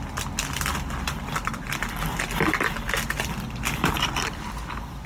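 Pins and their packaging being handled: light crinkling and scattered small clicks, with one sharp click about two and a half seconds in.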